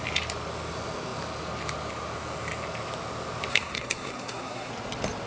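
A small plastic handheld fan being handled, giving a few sharp clicks and rattles with a cluster of them about three and a half seconds in, over a steady hiss.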